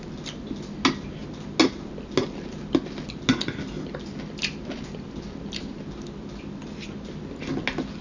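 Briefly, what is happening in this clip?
Close-up eating sounds.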